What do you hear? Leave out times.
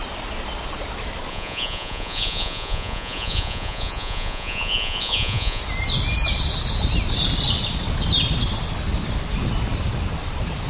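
Small birds chirping and singing in short, irregular phrases over a steady outdoor background hiss.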